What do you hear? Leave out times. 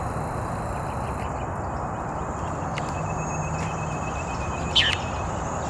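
A flock of cedar waxwings giving faint, high, thin calls over a steady background hiss.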